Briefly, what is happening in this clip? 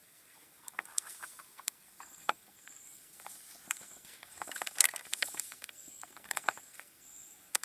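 Dry leaf litter rustling and crackling in irregular bursts as red junglefowl scratch and move about on the forest floor.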